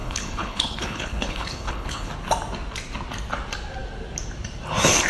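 Close-up eating sounds of a whole octopus in chili-oil sauce: small wet clicks and smacks as it is pulled apart and chewed, then a louder wet slurp near the end as a piece is bitten and sucked in.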